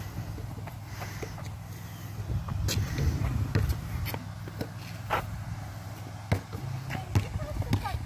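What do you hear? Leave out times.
Basketball bouncing on an outdoor court.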